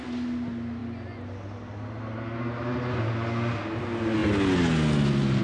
Brands Hatch GP Circuit, West Kingsdown, Longfield, UK - wsb 2004 ... superbike practice ...
wsb 2004 ... superbike practice ... one point stereo mic to minidisk ... time approx ...
31 July 2004